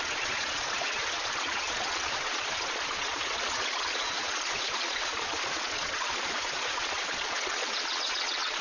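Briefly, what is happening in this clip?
A stream running steadily, an even rush of flowing water.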